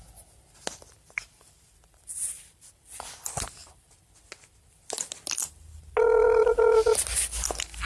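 Smartphone being handled, with scattered clicks and rustles, then about six seconds in a single ringing tone about a second long from the phone's speaker as the call goes through.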